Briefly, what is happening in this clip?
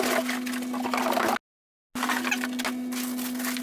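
Cardboard box being opened and its contents handled: a run of small scrapes, taps and rustles of cardboard flaps, pulp tray and plastic wrap, over a faint steady hum.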